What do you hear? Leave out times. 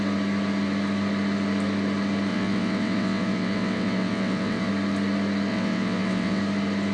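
Steady hum with a faint fizzing hiss over it from a Lush Cinders bath bomb dissolving in bath water.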